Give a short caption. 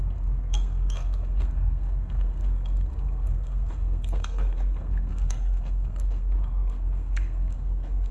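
Close-up eating sounds: chewing and biting of shredded chicken salad and rice, with a spoon and chopsticks clicking against ceramic bowls many times, over a steady low hum.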